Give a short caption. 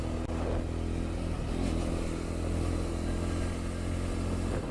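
Motorcycle engine running under the rider as it rides, its pitch rising and falling with the throttle.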